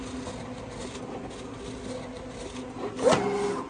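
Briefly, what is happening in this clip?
SAGA A3 Pro decal die-cutting machine cutting a sticker sheet: a steady motor whir from the cutting head and feed rollers, with frequent small ticks as the blade carriage moves.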